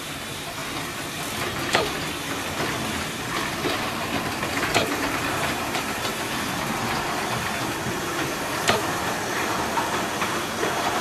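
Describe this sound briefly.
Hornby model steam locomotives and coaches running past on the track.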